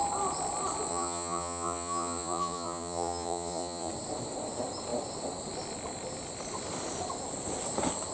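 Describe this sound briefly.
Dusky titi monkeys calling.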